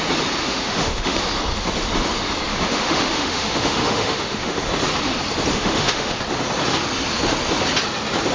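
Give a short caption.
Container freight train rolling past at close range, its wagon wheels clicking steadily over the rail joints.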